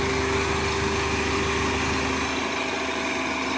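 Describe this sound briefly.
Steady engine hum of a Jeep Renegade Trailhawk running as it creeps backwards down the steel ramp of a car-transporter truck.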